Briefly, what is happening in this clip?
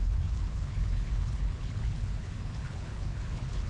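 Heavy rain falling steadily.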